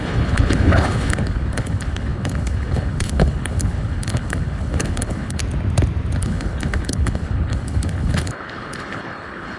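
Wood campfire crackling with irregular sharp pops over a low rumble; about eight seconds in it gives way to a quieter steady hiss.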